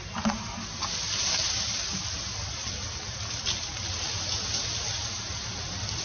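Outdoor forest ambience: a steady hiss with a low hum underneath and a few scattered short clicks.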